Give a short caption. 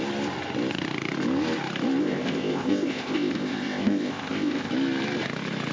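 Dirt bike engine revving up and down over and over.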